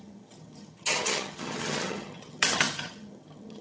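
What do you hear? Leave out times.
Handling noise.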